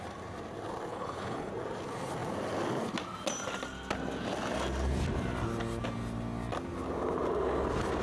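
Skateboard wheels rolling over rough, cracked asphalt, the rolling noise growing louder, with a few sharp clacks a little past the middle.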